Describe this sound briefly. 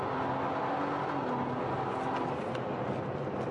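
A BM3-tuned BMW F30's turbocharged engine, fitted with an aftermarket AP Racing intake, is heard from inside the cabin while driving.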